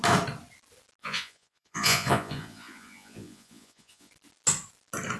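Plastic K'nex rods and connectors clicking as they are snapped together and set down on a wooden table: a string of short, sharp clicks and knocks with brief pauses between them.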